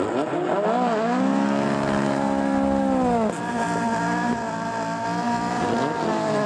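A drag-racing VW Beetle's engine revved up and held at high revs while its rear tyres spin in a smoky burnout, with a short dip in the revs partway through and the revs falling away near the end.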